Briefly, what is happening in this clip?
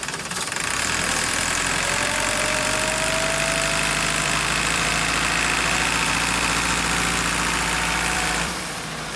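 Tractor's diesel engine working hard as it tows a stuck pickup out of deep sand by a chain, with its tyres churning the sand.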